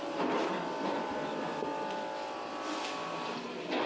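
Small electric pump of a Medilis automatic upper-arm blood pressure monitor running steadily, inflating the cuff for a reading. Two short bursts of noise come about half a second in and near the end, with a small click just before two seconds.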